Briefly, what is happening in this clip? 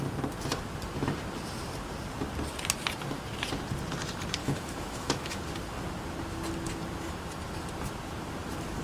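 Origami paper being folded and creased by hand: irregular paper crinkling and sharp crackling clicks as fingers press the folds flat, over a faint steady hiss.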